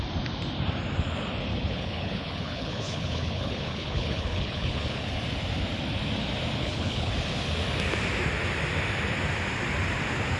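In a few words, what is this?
waterfall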